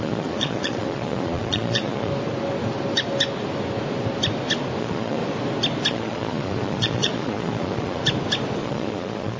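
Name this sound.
wren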